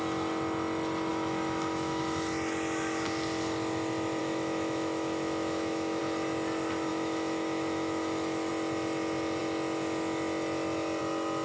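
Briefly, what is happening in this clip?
Air compressor running with a steady, unchanging hum, with the hiss of a compressed-air paint spray gun spraying a matte finish.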